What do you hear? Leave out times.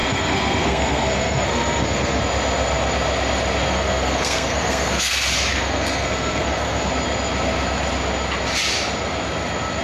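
Freight train of autorack cars rolling steadily past on curved track.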